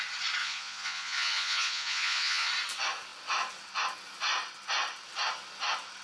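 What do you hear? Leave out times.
Märklin model steam locomotive of the Belgian series 1.030 running past with its steam chuff sound.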